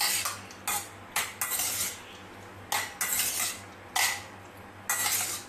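Pieces of raw liver being tossed and turned by hand in a stainless steel bowl to coat them in vinegar. The pieces knock and scrape against the metal in irregular strokes, a few with a brief ring from the bowl.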